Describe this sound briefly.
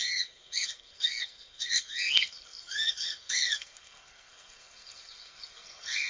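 Budgerigars chirping.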